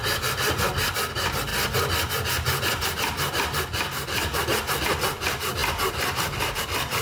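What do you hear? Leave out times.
Fine-toothed back saw cutting through a white molding strip in a plastic miter box: quick, even back-and-forth sawing strokes.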